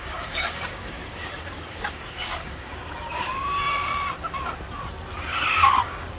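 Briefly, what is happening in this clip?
A flock of chickens clucking and calling.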